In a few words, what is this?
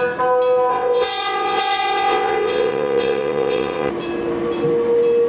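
train horn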